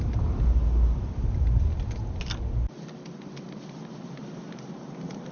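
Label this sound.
outdoor ambience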